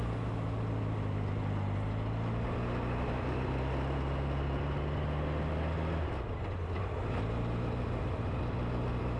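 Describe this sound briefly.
Motorcycle engine running while riding, its pitch rising and falling a few times as the speed changes, over steady wind and road noise.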